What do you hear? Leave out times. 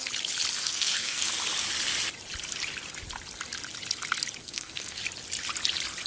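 Water from a garden hose spraying into a clogged oil cooler's coolant passage under pressure to flush it out, splashing and trickling onto gravel.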